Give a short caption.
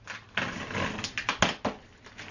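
Cardboard shipping box being opened by hand: flaps pulled back and the cardboard crackling and scraping, with several sharp knocks and clacks as it is handled.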